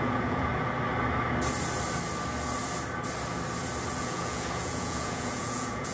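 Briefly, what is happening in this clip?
Gravity-feed paint spray gun hissing as it sprays the panel.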